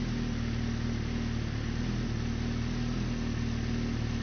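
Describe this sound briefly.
Suzuki GSX-R sportbike's inline-four engine idling steadily through a Two Brothers aftermarket exhaust, at an even pitch with no revs.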